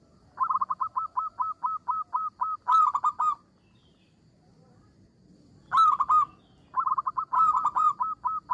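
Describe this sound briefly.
Zebra dove (perkutut) cooing.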